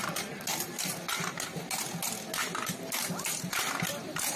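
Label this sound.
percussion sticks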